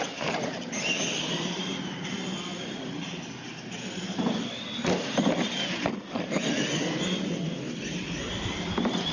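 Radio-controlled monster trucks racing across a concrete floor, their motors and gears whining and rising and falling in pitch with the throttle, with a few sharp knocks along the way.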